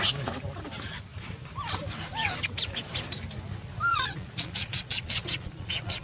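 Animal calls: quick runs of short high chirps, several a second, and a few squeaky calls that bend up and down in pitch, about four seconds in and again near the end.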